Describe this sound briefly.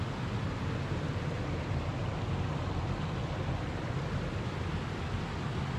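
River water pouring over a low concrete weir and churning down over rocks below: a steady rush with no change in level.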